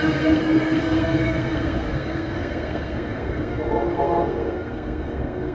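SEPTA electric push-pull commuter train running away along the track: steady wheel-on-rail noise with a humming drone that fades as it recedes, and a brief horn note about three and a half seconds in.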